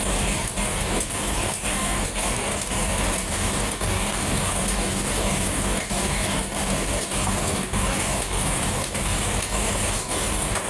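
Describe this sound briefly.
Toyota forklift engine running under load as it lifts and positions a large log.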